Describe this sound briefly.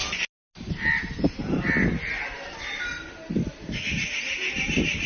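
Birds calling.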